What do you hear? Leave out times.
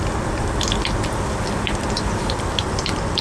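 Onion rings deep-frying in oil in a miniature stainless steel pan: a faint steady sizzle with scattered crackles and pops, and a few sharper clicks of metal tongs against the pan.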